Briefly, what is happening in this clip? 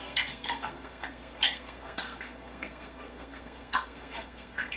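Close-miked eating of grilled pork belly.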